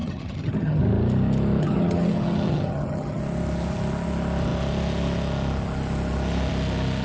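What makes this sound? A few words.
outboard motor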